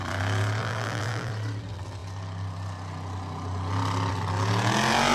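Monster truck engine running at a steady pitch, then revving up with a rising pitch near the end.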